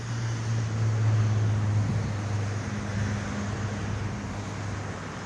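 Freight train's boxcars rolling past, their wheels running on the rails in a steady rumble with a low hum. It swells a little about half a second in, then eases.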